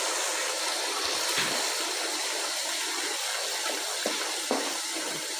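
Onion-tomato masala sizzling steadily in hot oil in a frying pan as a bowl of yogurt is poured in and stirred through with a wooden spoon, with a couple of light knocks of the spoon near the end.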